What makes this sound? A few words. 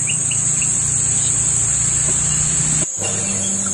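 bird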